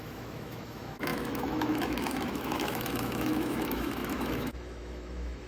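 Single-serve pod coffee maker running as it brews into a paper cup, a mechanical buzz and hum lasting about three and a half seconds that cuts off suddenly.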